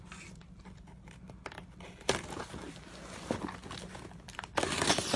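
Cardboard shipping box being handled and opened by hand. It is quiet at first, then crinkling and rustling start about two seconds in, with a louder tearing noise near the end.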